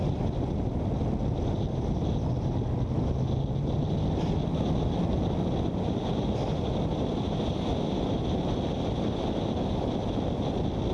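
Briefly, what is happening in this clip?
Wind blasting over a bonnet-mounted camera on a car at speed.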